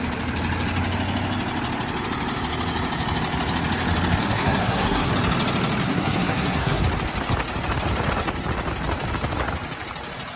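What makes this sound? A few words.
diesel engine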